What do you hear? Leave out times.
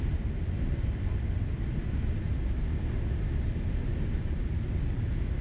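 Cabin noise of a Boeing 787-8 on descent, heard at a window seat beside the wing: a steady, low rumble of airflow and its GE GEnx engines, with no change in pitch or level.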